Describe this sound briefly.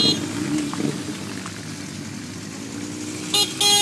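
A group of motorcycles pulling away one after another and riding past close by, engines revving up as each passes.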